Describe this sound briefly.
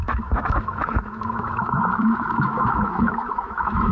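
Water sloshing and gurgling around a snorkeler's camera, over a steady drone.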